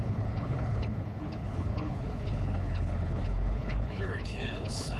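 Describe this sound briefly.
Semi truck's diesel engine running at low speed, heard from inside the cab as a steady low rumble, with a light regular ticking over it.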